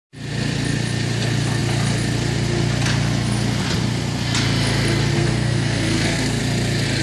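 Motor of a retractable garage door screen running steadily with a low hum as the screen rolls down, with a couple of faint clicks midway.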